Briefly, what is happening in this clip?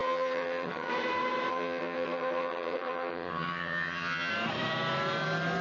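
Formula 1 car engine at high revs.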